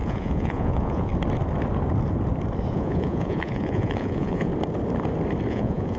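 Wind noise on the microphone of a camera carried by a skater gliding on Nordic long-distance skates over snow-covered lake ice, with the scrape of skate blades and scattered sharp ticks on the ice.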